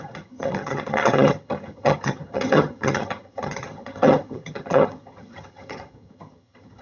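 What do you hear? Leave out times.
Screw being driven by hand into a wooden chest lid to fasten a soft-close lid stay.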